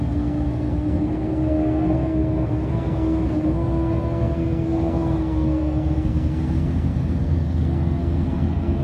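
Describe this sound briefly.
Speedboat engines running at speed.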